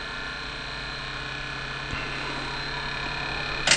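Small brushed DC motor from a VCR running with a steady hum and whine. About halfway through a higher whine comes in as the supply is turned up toward 5 volts and the motor speeds up. A sharp click comes near the end.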